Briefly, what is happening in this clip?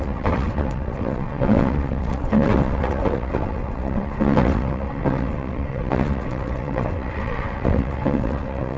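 Running noise heard inside a JR Hokkaido 721 series 4000-subseries electric motor car with a Toshiba GTO inverter, travelling at speed: a steady rumble with a few steady tones, and irregular knocks and clatter from the wheels on the track.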